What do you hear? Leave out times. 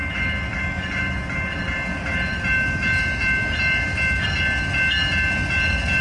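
Grade-crossing warning bell ringing steadily over the low rumble of a diesel freight locomotive approaching the crossing.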